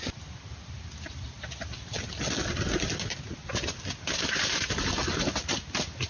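Red junglefowl rooster, the decoy bird of a trap, calling in short, broken clucks and calls, loudest about two-thirds of the way through, among small clicks and rustles.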